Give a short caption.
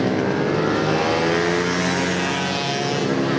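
A pack of small racing motorcycles passing and lapping, several engines revving at once, each rising and falling in pitch as the riders shift, brake and accelerate through the corners.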